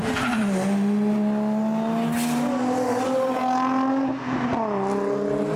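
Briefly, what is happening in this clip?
Modified car engines accelerating away, the engine note climbing and dropping back again and again as they rev and change up through the gears.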